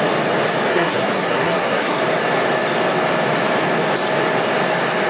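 Jet engines of an Airbus A330 running steadily: an even, loud rush of turbine noise with a steady whine held over it.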